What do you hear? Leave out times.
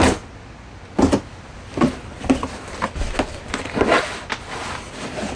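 A laundry basket being handled: an irregular string of short rustles and light knocks, a few of them noticeably louder than the rest.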